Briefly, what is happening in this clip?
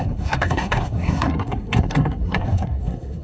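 Irregular clicks, knocks and rattles from handling the removable door of a plastic farrowing hut, over a low wind rumble on the microphone.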